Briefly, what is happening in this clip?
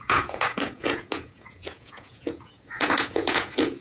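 Slate pencils being bitten and chewed up close.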